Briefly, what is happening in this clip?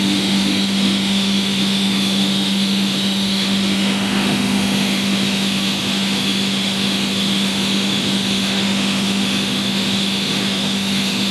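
Upholstery cleaning machine's suction motor running steadily, a constant hum with a high whine, drawing air through its hose and hand nozzle as it is worked over sofa fabric.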